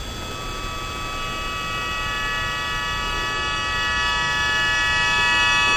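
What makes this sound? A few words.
tones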